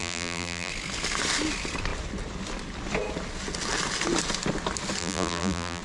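Dry leaves and twigs rustling and crackling on a forest trail, with scattered light clicks and snaps.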